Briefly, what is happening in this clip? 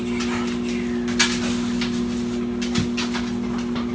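Someone rummaging in an open refrigerator: scattered light clicks and knocks of containers and packages being moved, over a steady low hum.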